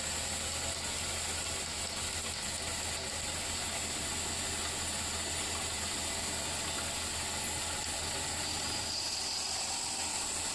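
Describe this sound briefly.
Small metal lathe spinning up and running steadily with a low motor hum, a pool cue section turning in its four-jaw chuck.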